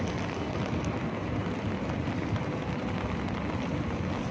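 Steady rainfall on a city street, with single drops ticking here and there.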